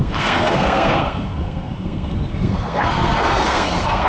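Small surf washing up onto a sandy beach, the rushing noise swelling twice, about half a second in and again near the end, with wind on the microphone.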